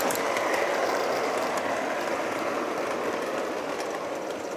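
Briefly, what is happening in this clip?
Model train rolling on metal track, heard from on board its last wagon: a steady, loud clattering rattle of wheels and couplings.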